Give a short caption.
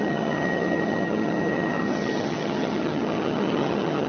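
Škoda Varsovia metro train: its traction-motor whine falls in pitch as it brakes to a stop.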